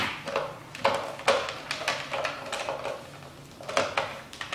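Plastic casing and power cord of a portable 12-volt air compressor being handled: a few sharp clicks and knocks with some rustling, the compressor not running.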